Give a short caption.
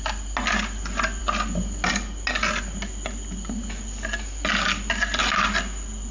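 Steel spoon scraping and clinking against an earthenware curry pot while stirring a thick ground-coconut and spice paste, in irregular strokes with a few louder knocks.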